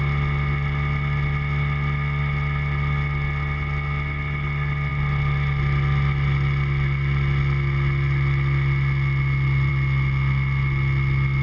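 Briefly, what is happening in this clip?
Weight-shift microlight trike's engine and propeller droning steadily in flight, with small shifts in pitch.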